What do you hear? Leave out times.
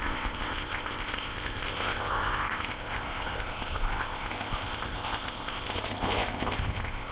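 Riding noise of a personal electric vehicle heard from its handlebars: steady tyre rumble and gritty rattle over the path, with wind on the microphone.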